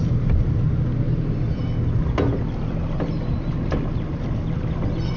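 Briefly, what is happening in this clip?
Camper door latch clicking and the door opening.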